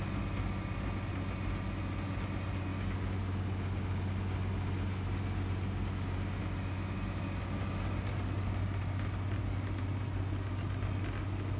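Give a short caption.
Farm tractor engine running steadily under way on a gravel road, heard from inside the cab.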